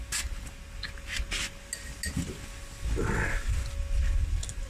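A metal fork clicking against a ceramic bowl a few times, then, about three seconds in, a crunchy bite into unripe green mango followed by chewing.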